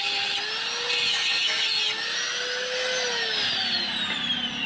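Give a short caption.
Electric angle grinder running at full speed and cutting into steel. The whine sags in pitch each time the disc bites.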